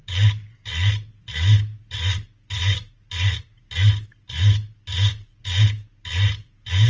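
Flann programmable rotary attenuator being cranked back by hand: its drive mechanism gives a steady train of rasping strokes, about one and a half to two a second.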